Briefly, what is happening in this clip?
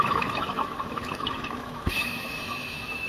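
Scuba regulator breathing underwater: hissing inhales with a steady whistle-like tone alternate with longer rushes of exhaled bubbles, about three breaths in all. Two sharp clicks.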